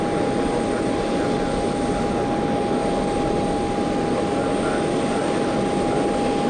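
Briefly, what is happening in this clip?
Boeing C-40C jet running on the ground.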